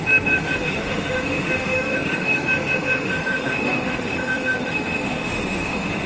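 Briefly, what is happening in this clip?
Nagpur Metro train rolling slowly into the station and braking to a stop: a steady rumble of the train.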